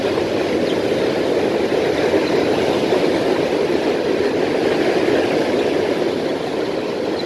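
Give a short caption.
Sea surf washing in over sand and around rocks as a steady rush.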